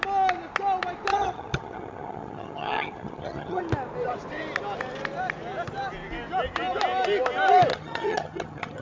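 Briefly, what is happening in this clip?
Players and sideline voices shouting across a soccer field, calls rising and falling in short bursts.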